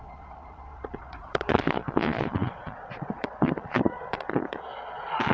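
Strips of adhesive edge tape being pulled apart and handled: a dense run of irregular crackles and sharp clicks that starts a little under one and a half seconds in.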